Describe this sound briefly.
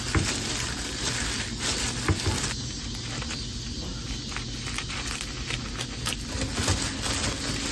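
Disposable plastic gloves rustling and dried laver crackling as gimbap is rolled by hand on a bamboo mat, with scattered small taps and clicks.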